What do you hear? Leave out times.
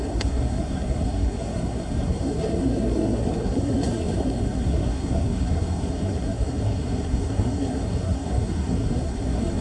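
A steady low engine drone with a few faint ticks.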